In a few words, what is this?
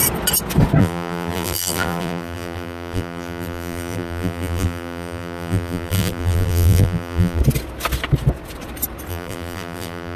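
tool handling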